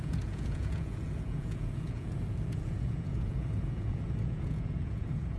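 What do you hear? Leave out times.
Steady low rumble of a car driving along an unpaved dirt road, heard from inside the cabin: engine and tyre noise, with faint scattered ticks over it.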